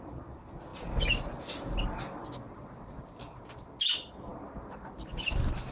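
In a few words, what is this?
budgerigar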